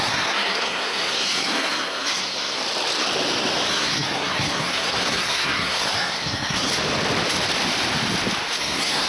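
Small waves breaking and washing up a pebble beach, the surf hissing and rising and falling with each wave, with some wind on the microphone.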